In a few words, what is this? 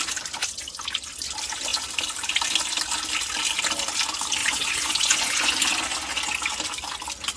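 water tap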